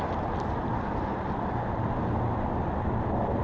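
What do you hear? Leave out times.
Steady drone of road traffic on the bridge overhead, an even low rumble with a low hum running through it.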